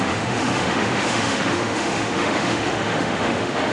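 CSX freight train's empty gondolas and covered hoppers rolling past close by: a steady, loud noise of steel wheels running on rail.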